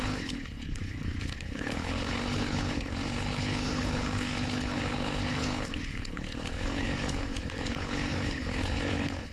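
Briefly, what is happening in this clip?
ATV engine running under throttle on the trail, its pitch rising and falling as the throttle is worked.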